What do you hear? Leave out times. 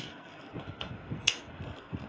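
Two Beyblade Burst spinning tops, Victory Valtryek and Storm Spryzen, whirring on a plastic-lined cardboard stadium floor, with several sharp plastic clacks at irregular moments as they hit each other.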